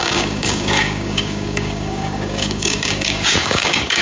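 Scissors snipping through yellow paper to cut out a star: several quick snips, a short pause in the middle, then more snips near the end.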